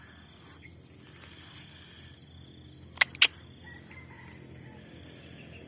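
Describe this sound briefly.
Insects calling, a steady high buzz with repeated short chirping phrases.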